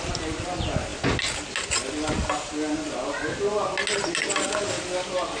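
A plastic spoon scraping and tapping against a wooden mortar and a plastic bowl while scooping out ground powder: a few sharp taps about one and a half seconds in and a quick cluster of them around four seconds.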